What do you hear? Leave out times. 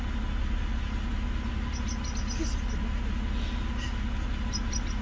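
Car engine idling, heard from inside the vehicle as a steady low rumble.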